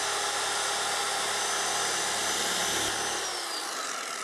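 Machine polisher running with a one-step microfiber pad on the bumper's paint, cutting out holograms. About three and a half seconds in it is switched off, and its whine falls as it spins down.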